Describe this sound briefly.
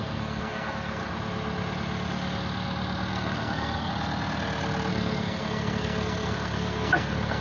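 Farm tractor and skid-steer loader engines running at a steady idle.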